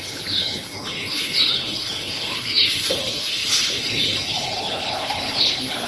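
Marker pen squeaking against a whiteboard while letters are written: a string of short, high squeaks, each falling slightly in pitch, one or two a second.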